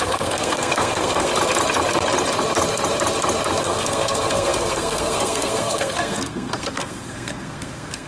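Domestic electric sewing machine stitching a seam, running steadily at a fast even rate, then stopping about six seconds in. A few clicks and fabric handling follow near the end.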